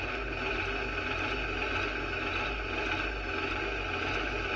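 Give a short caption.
Pulling tractor's engine idling steadily, close to the microphone, with no revving.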